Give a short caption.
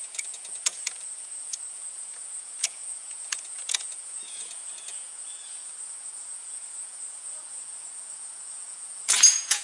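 Steady high-pitched insect buzzing with a few faint clicks.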